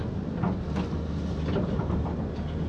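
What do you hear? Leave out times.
Volvo excavator's diesel engine running steadily under hydraulic load, with frequent knocks and clanks as the machine works.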